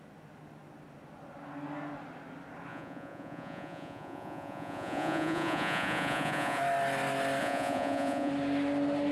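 Porsche 997 GT3 Cup race car's naturally aspirated flat-six engine at track pace. Faint and distant at first, it turns much louder and closer about halfway through, its pitch climbing steadily as the car accelerates.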